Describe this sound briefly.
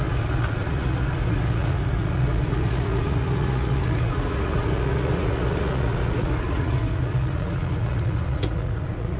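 Combine harvester running steadily at work in an oat field: a deep, even engine drone with steady machinery hum above it, unchanging throughout.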